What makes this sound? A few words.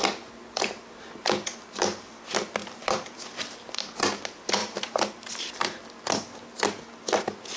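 slime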